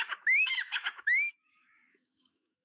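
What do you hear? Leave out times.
Francolin (teetar) calling.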